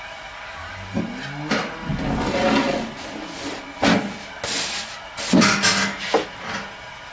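A series of knocks and clatters of objects being handled, like a cupboard or drawer banging. The sharpest knock comes about halfway through, followed by a short scraping rush and a few more knocks.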